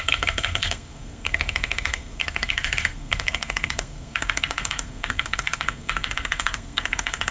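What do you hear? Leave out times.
Typing on a Poseidon65 (BM65) mechanical keyboard fitted with Moondrop Tessence switches and Domikey x Glove Fading Cherry-profile dye-sub keycaps.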